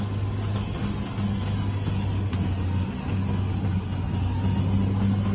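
Caterpillar D6R crawler bulldozer's diesel engine running steadily, a low drone that dips briefly a few times.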